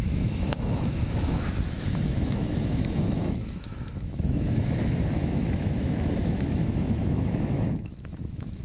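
Wood campfire burning under a hanging cast-iron pot, with scattered crackles, under a loud low rushing noise that comes in two long stretches of three to four seconds each and drops away briefly between them and near the end.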